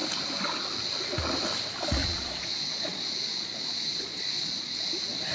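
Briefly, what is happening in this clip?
Water splashing from a person swimming breaststroke-style in a rock pool, in a few irregular louder splashes over a steady hiss of flowing water and a constant high-pitched drone.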